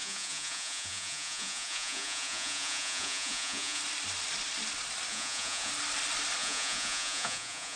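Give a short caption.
Food sizzling steadily as it is stir-fried in a frying pan, with a few light taps of a utensil.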